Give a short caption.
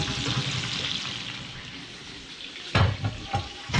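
Hot fat sizzling in a cast-iron Dutch oven of bacon-wrapped quail as it comes out of the oven, a steady hiss.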